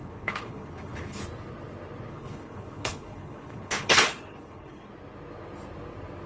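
An egg knocked against the rim of a steel kadhai to crack it: a few light clicks, then a louder quick double knock a little over three and a half seconds in.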